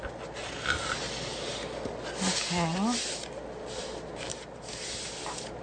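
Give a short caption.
Hands rubbing and sliding over a folded paper bag, pressing its creases flat, with paper scraping against the tabletop in a steady rubbing sound.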